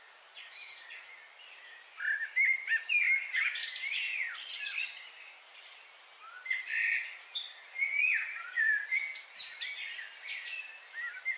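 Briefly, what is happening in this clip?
Birds chirping and calling, in several bursts of quick overlapping chirps with quieter gaps between.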